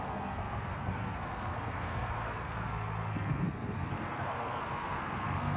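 Road traffic going by: a steady rush of passing cars with a low engine hum underneath.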